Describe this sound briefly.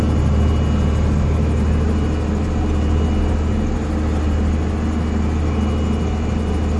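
Farm tractor's diesel engine running steadily under load, heard from inside the cab.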